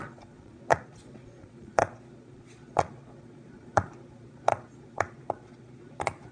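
Silicone pop-it fidget toy having its bubbles pressed, giving about nine sharp pops at irregular gaps of roughly a second.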